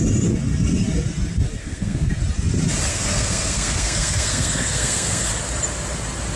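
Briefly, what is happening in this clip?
A motor vehicle running close by.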